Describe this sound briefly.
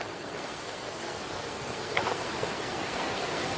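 Ocean surf breaking and washing up a sandy beach between lava rocks.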